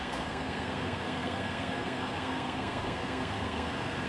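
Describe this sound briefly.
Heuliez GX 137 city bus idling at a stop: a steady low engine hum with auxiliary fans running, and a thin steady whine above it.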